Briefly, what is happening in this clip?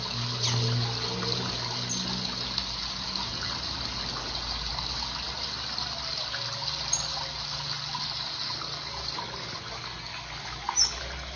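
A recorded waterfall played back to get a caged coleiro (double-collared seedeater) singing: steady trickling, splashing water. Short high bird chirps are scattered through it.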